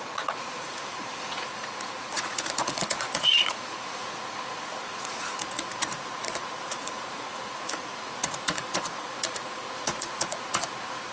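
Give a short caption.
Typing on a computer keyboard: irregular clusters of key clicks with pauses between them.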